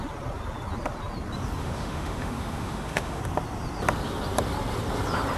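Small birds chirping repeatedly over a steady low outdoor rumble, with four sharp clicks about half a second apart in the middle.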